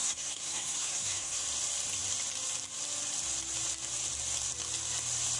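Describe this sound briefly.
Ground meat frying in a skillet, a steady sizzling hiss.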